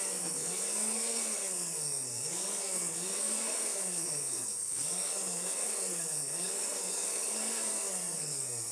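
Countertop blender motor running for about ten seconds while it blends a thick basil, garlic and olive oil pesto. Its pitch rises and falls over and over, about every second and a half, then winds down near the end.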